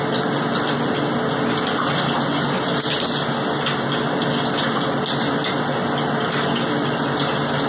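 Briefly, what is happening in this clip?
A pet drinking fountain running: a steady trickle of water over the low hum of its small pump.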